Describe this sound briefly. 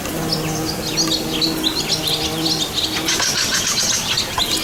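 Small songbirds chirping and singing over and over.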